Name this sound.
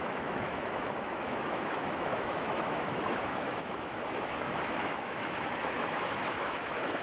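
floodwater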